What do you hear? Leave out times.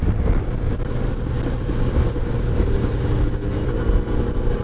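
Kawasaki inline-four motorcycle engine and exhaust under way.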